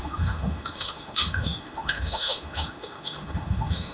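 Close-miked eating sounds from a mouthful of rice eaten by hand: wet chewing with sharp mouth clicks and smacks, a loud click about one and a half seconds in, and longer wet squishing sounds around the middle and near the end.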